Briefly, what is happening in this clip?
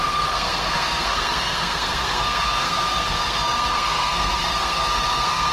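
Handheld hair dryer blowing steadily.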